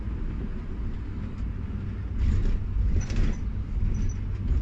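Intercity coach driving on a wet road, heard from inside the cabin: a steady low rumble of engine and road noise, with two brief hisses about two and a half and three and a half seconds in.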